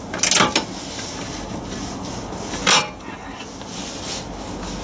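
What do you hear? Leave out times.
Hand work on an engine-bay pipe and its metal brackets: scattered clicks and knocks.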